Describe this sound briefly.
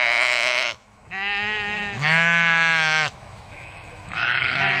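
Llama calling.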